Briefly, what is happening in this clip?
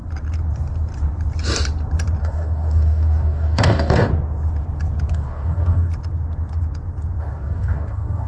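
Light metal clicks and clinks of a spark plug socket on an extension bar being turned by hand in the plug well while the new plugs are threaded in.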